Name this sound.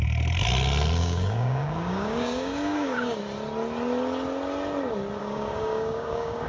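car exhaust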